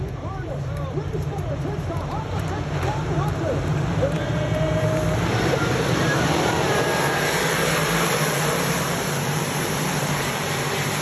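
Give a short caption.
Dirt modified race cars' V8 engines running at speed around the track, their pitch rising and falling as cars pass, under a steady low drone from the field.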